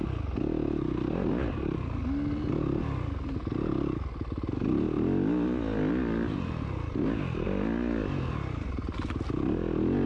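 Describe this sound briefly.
Yamaha YZ250FX dirt bike's single-cylinder four-stroke engine ridden hard around a tight trail loop, revving up and dropping off again and again.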